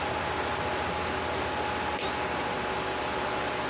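Nikon SB-600 speedlight firing at full power: a single sharp click about two seconds in, followed by the flash's high recharge whine rising steadily in pitch as it recharges.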